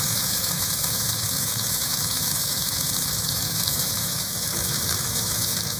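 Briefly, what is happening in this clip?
Diced chicken pieces sizzling in a hot frying pan.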